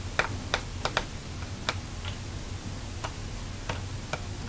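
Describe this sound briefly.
Light, irregular small clicks, about nine in all, from a precision screwdriver working tiny screws out of the bottom case of a Cr-48 laptop.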